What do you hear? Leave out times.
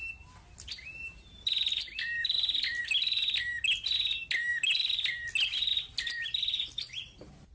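Prenjak (tailorbird) calls from a bird-lure recording.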